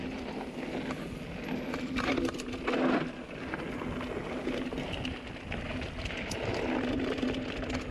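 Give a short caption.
Mountain bike riding fast down a dirt singletrack: tyres rolling over dirt and roots with a steady low hum, and the bike rattling and knocking over bumps many times along the way.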